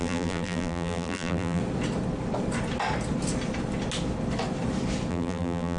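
Classroom room tone: a steady faint hum with scattered light clicks and taps, and one sharper knock about three seconds in.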